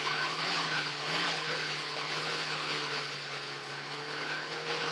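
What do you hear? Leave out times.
Hyundai Accent's four-cylinder engine running at raised revs while it burns off a Seafoam engine-cleaner treatment, blowing thick white exhaust smoke. The engine speed steps up and down a few times over a steady hiss.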